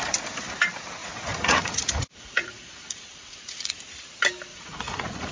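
A curved sickle blade slicing small tubers, the pieces dropping into a steel bowl with sharp clicks; twice a piece strikes the bowl with a short metallic ring.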